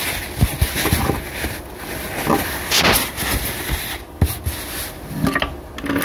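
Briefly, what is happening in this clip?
Juki DDL-8700 industrial single-needle lockstitch sewing machine stitching fabric.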